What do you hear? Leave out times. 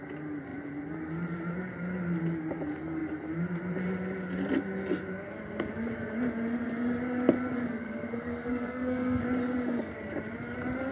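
Electric drive motors of an Extreme X8 power wheelchair whining as it drives along a dirt forest path, the pitch rising and falling as it speeds up and slows down.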